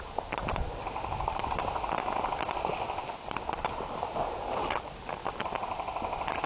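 Footsteps crunching through dry leaf litter, with twigs snapping underfoot and brush rustling. The sharp cracks come at an irregular walking pace.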